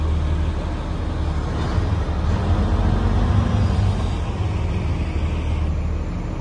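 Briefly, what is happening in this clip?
A mobile crane's diesel engine running steadily with a low, even drone.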